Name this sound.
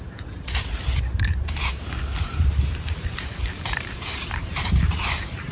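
spray paint can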